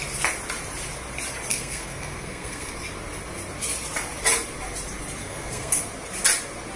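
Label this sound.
clicks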